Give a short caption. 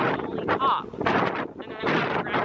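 Wind buffeting the microphone in a continuous loud rush, with faint, indistinct voices underneath.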